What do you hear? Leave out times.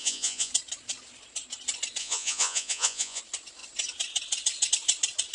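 Little egret chicks giving rapid, high-pitched clicking chatter in uneven runs.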